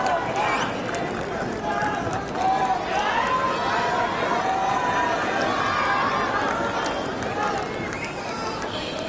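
Crowd in a tennis arena between points: many spectators' voices overlapping in steady chatter and calls. A single cough comes near the start.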